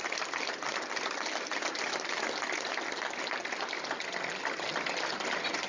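Audience applauding, a steady clatter of many hands clapping.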